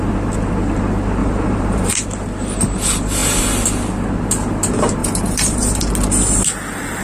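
Scissors snipping paracord ends. There are two sharp snips, about two seconds in and near the end, with lighter handling ticks between them, over a steady low hum.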